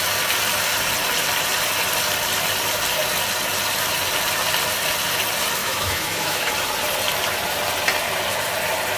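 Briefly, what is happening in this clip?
Raw chicken pieces sizzling in hot oil with sautéed onion, garlic and tomato in a stainless steel pot: a steady hiss, with a few low thumps as pieces drop in and are moved.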